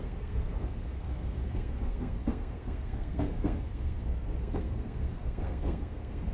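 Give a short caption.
Alishan Forest Railway narrow-gauge train running with a steady low rumble and occasional knocks from the wheels and track.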